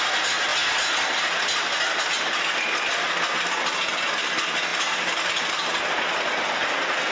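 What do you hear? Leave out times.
Steel balls rolling and clattering along metal chutes and a conveyor: a dense, steady metallic rattle with factory machinery running.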